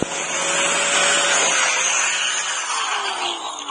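Small electric angle grinder with a sanding disc sanding a wooden knife-handle scale: a steady hiss of abrasive on wood over the motor's whine. Near the end the motor's pitch falls as it winds down.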